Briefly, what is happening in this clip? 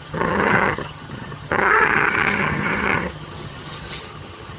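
Tortoiseshell cat purring steadily while growling at the same time, in five short bursts.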